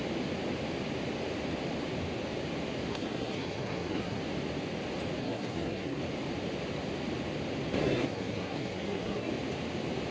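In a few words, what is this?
river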